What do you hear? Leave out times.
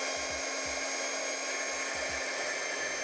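Flex SBG 4910 portable band saw running steadily while its lubricated blade cuts a 45-degree mitre through a mild-steel angle profile: a constant whine of several fixed tones over the noise of the cut.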